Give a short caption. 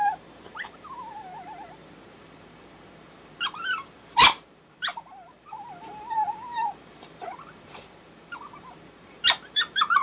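French bulldog whining and howling in the crate, a series of wavering cries that rise and fall in pitch, protesting her confinement. Two sharp knocks cut in.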